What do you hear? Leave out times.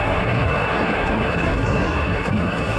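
Crows cawing a few times over a low rumble.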